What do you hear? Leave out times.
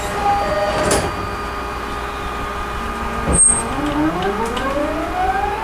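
209 series electric train's GTO-thyristor VVVF inverter and traction motors pulling away.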